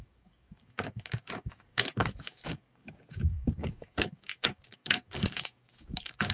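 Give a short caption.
Clear slime filled with soft jelly pieces and glitter being stretched, pulled and squeezed by hand, making irregular bursts of sticky crackling and popping. It opens with a quick run of sharp clicks.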